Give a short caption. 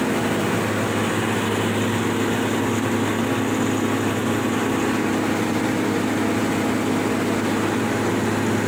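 Rice huller running steadily on its electric motor with a strong low hum, milling paddy into white rice.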